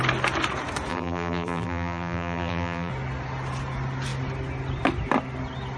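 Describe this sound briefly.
Electric skateboard running by itself at walking pace, its motor giving a steady low hum.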